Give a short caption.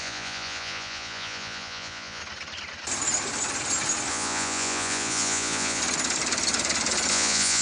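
Fiat tractor's diesel engine running with a fast, clattering knock.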